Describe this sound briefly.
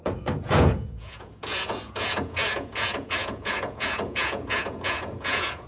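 Hand ratchet wrench clicking in quick runs with short pauses as bolts are turned inside a car door shell.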